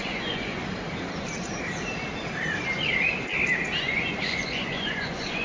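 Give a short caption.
A chorus of many small birds chirping and twittering over a faint steady hiss, swelling and easing in waves.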